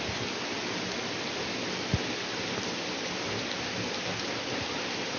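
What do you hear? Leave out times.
Waterfall water spilling and dripping down a mossy rock face, a steady splashing hiss like heavy rain.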